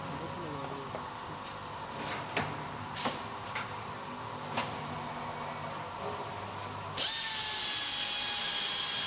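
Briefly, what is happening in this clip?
CNC corner cleaning machine for uPVC window frames.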